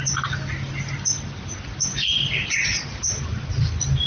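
Steady high-pitched drone of insects, with short bird chirps now and then.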